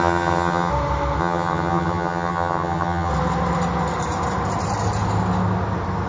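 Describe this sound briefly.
A fire truck's siren winds down in a long, slowly falling wail, leaving the rumble of the truck's engine and road noise.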